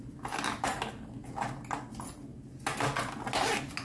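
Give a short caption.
Small objects being handled by hand: a scatter of clicks, rustles and light knocks.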